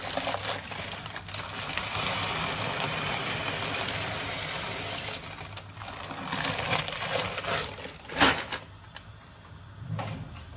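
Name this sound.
pasta pouring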